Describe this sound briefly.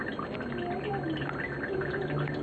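Aquarium water dripping and trickling: a dense, continuous patter of small drips over a steady faint hum.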